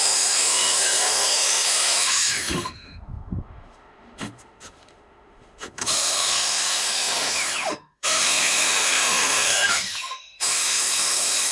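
Makita brushless cordless circular saw cutting plywood, running steadily under load for about three seconds. It stops for about three seconds with a few light clicks, then runs again through the rest, with two brief stops about seven and a half and ten seconds in.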